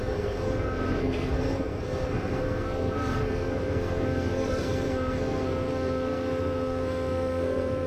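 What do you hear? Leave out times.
Caterpillar 390F excavator's diesel engine working under load, with its hydraulic pump and valves whining steadily as the levers are worked. A few short knocks are heard along the way.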